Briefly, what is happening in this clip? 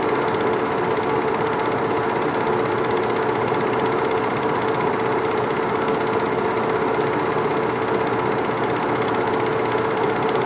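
Film projector running.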